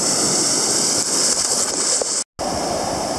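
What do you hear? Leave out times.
Ocean surf breaking and white water washing in close by, a steady rush of water.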